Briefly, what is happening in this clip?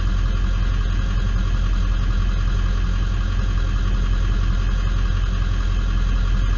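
A vehicle's engine idling steadily, heard from inside the cabin as a constant low hum.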